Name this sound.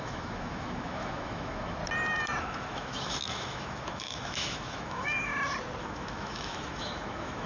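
cat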